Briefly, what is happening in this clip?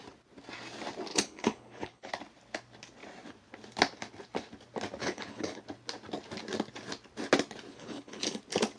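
A cardboard shipping box being opened by hand: a long run of rustling and scraping of cardboard and packing material, broken by many short sharp clicks.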